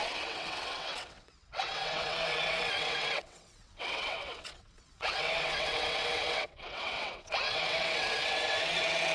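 Electric motor and gearbox of a Tamiya High-Lift F-350 RC scale crawler whining in six throttle bursts, each half a second to two and a half seconds long, stopping and starting with short gaps as the truck crawls over rough ground.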